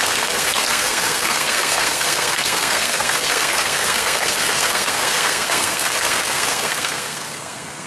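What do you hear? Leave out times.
A curtain of water pouring down in many thin streams and splashing onto the ground, a dense, even rain-like hiss.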